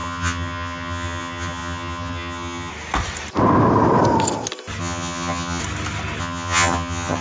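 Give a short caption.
Hard plastic vacuum-cleaner parts clicking and knocking as they are handled and taken apart, over a quiet steady hum.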